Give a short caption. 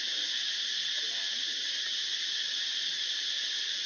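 A steady, unbroken insect chorus: an even, high-pitched drone that holds at the same level throughout.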